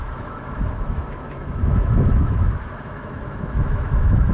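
A four-wheel drive's engine running, with a steady noisy hum and louder low rumbling swells about two seconds in and again near the end.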